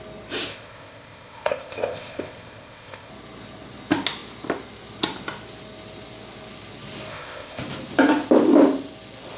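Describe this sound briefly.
A spoon clinking and scraping against a small frying pan as butter with red pepper flakes is stirred over the flame, with a faint sizzle.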